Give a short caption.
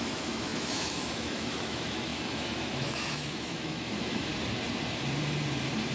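Steady mechanical din of a metalworking shop, with light metallic clinks.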